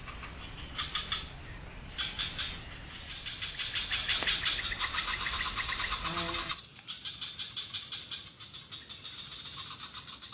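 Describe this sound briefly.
Chorus of insects chirring.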